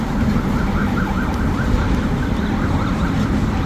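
A faint siren warbling quickly, several short notes a second, for a couple of seconds, over a steady low rumble.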